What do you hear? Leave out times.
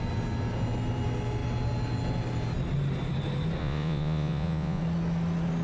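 Small private propeller plane's engine running steadily.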